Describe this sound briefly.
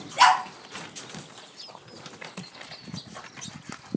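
Boston terrier barking excitedly at a ball, in runs of short, quick barks with pauses between.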